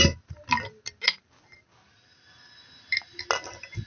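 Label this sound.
glass jar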